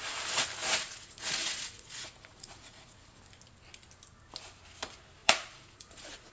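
Soft rustling of a canvas makeup pouch being handled and opened with cotton gloves, then a few sharp little clicks about five seconds in, the last one the loudest.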